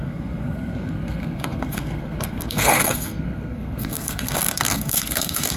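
Trading card pack wrapper crinkling and tearing as it is opened: a brief rustle near the middle, then a quick run of sharp crackles from about three and a half seconds in.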